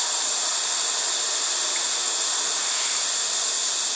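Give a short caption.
Steady high hiss of room tone with no other sounds.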